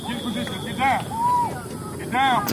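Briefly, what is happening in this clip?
High-pitched voices calling out across an open field.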